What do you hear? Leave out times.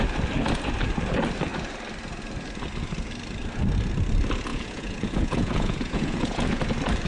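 Mountain bike riding a dirt singletrack: knobby tyres rolling over dirt and dry leaves, with a steady low rumble and frequent small clicks and rattles from the bike as it goes over bumps.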